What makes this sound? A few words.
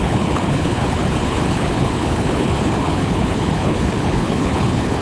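rapids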